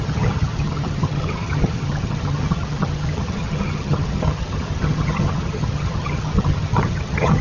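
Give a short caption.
Water lapping and sloshing against the hull of a small craft close to the microphone: a steady low rumble with frequent small, irregular splashes.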